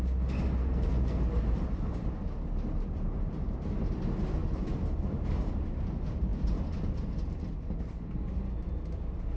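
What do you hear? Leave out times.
Inside an ADL Enviro400H MMC hybrid bus on the move.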